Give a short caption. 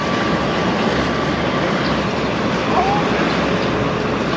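Steady outdoor seaside noise: wind blowing across the microphone with the wash of the sea behind it.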